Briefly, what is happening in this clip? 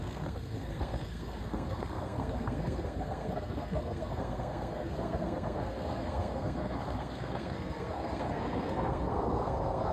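Wind buffeting the microphone.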